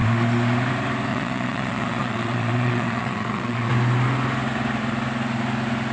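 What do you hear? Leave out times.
Isuzu Deca 195 dump truck's diesel engine running at raised revs through a new triple-tipped exhaust while the hydraulic hoist lifts the tipper bed.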